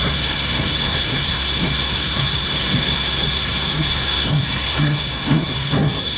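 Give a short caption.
1910 Swedish-built E2 steam locomotive heard from the footplate.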